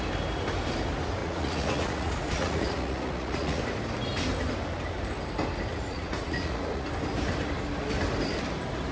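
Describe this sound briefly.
Passenger coaches of a departing train rolling past, with a steady low rumble and irregular wheel clicks over the rail joints.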